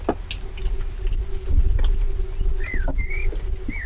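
Wind buffeting the microphone outdoors, a low rumble that swells in the middle, under a faint steady hum, with a couple of short high chirps near the end.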